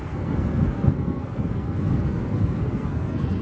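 Airbus A319 corporate jet's two turbofan engines running, heard from a distance as a low, steady rumble that swells slightly about half a second in.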